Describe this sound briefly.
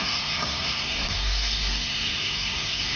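Steady electrical mains hum made of many steady tones.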